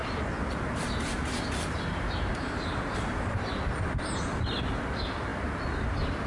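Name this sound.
birds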